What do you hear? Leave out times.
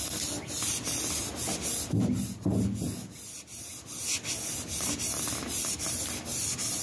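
A cloth rubbing pinstripe tape down onto a truck fender: a steady dry rubbing with several louder strokes scattered through it.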